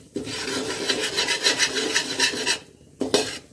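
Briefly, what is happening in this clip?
Perforated metal spatula scraping and stirring thick spice masala around a kadhai.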